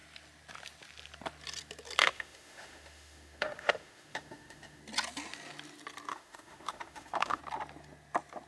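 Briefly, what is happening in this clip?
Scattered knocks, taps and scrapes of a hollow vinyl post sleeve being handled and slid down over a wooden post.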